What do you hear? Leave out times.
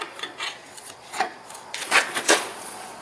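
C-clamp being screwed down by its T-handle on an Allis-Chalmers WD-45 hand clutch assembly, compressing the clutch's pressure washer: scattered metal clinks and knocks.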